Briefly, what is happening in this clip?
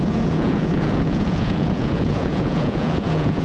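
Bajaj Pulsar's single-cylinder engine held flat out near redline at top speed, a steady drone that does not rise or fall, with heavy wind noise buffeting the microphone.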